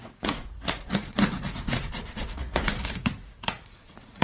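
Cardboard shipping box being cut open with a knife through its packing tape and its flaps pulled apart: a quick run of scratchy cuts, rips and knocks, with one sharp knock near the end.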